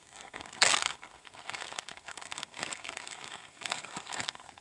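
Plastic Ziploc bag crinkling and rustling as beer cans are handled in it, in a run of irregular bursts, the loudest about half a second in.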